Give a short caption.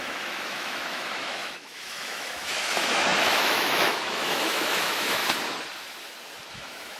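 Ocean surf washing onto the shore, with wind.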